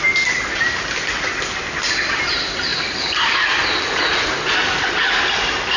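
Crimson rosellas calling: a few thin, high piping notes, then from about halfway harsh, scratchy chattering calls in quick repeated bursts.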